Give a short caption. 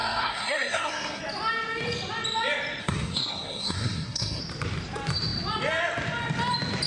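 Voices of players, coaches and spectators calling out in a reverberant gymnasium, with a basketball bouncing on the hardwood floor.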